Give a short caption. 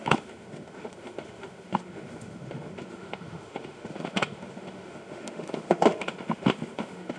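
Mountain bike riding over bumpy grass, heard through a handlebar-mounted phone: a steady rumble broken by irregular knocks and rattles from the mount and bike.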